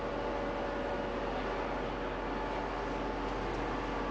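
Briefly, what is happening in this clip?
Steady drone of an offshore vessel's machinery, with a constant hum and wind buffeting the microphone.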